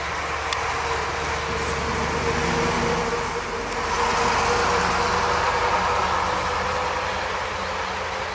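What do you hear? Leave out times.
Road traffic.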